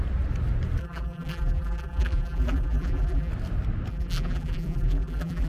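A cat eating wet food from a tray, with scattered short, irregular clicks of chewing and licking, over a steady low rumble.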